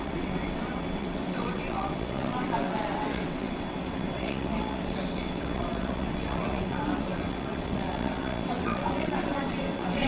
Soundscapes > Urban
Coffee Shop Ambience , Northtown Coffee, Arcata, CA
Field recording of a cafe in Arcata California. Getting Coffee in line at Northtown Coffee, with all the hubbub of humans and espresso machines. footsteps, talking, chattering, clinks, clanks, air, and coffee being poured. Recorded with a Tascam DR-05 and lightly processed in Reaper. Enjoy~
fx, general-noise